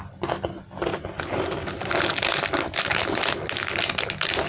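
Plastic snack wrapper crinkling and rustling as it is torn open and handled, a dense run of irregular crackles that grows louder about a second in.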